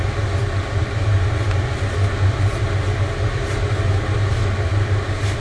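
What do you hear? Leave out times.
Gas stove burner running under an aluminium saucepan of simmering broth: a steady low rumble, with a few faint ticks.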